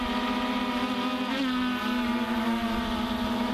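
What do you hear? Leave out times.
Thunder Tiger Ghost+ quadcopter in flight.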